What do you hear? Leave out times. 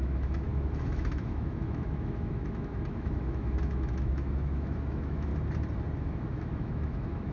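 Volvo B13R tri-axle coach under way.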